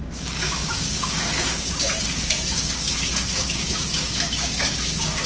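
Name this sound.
faucet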